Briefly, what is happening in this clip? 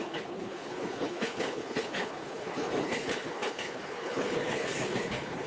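E231-1000 series electric train departing.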